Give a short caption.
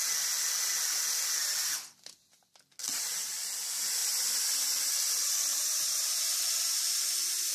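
Cordless power screwdriver running a screw into the pilot hole in a wooden shotgun stock's butt, setting the threads.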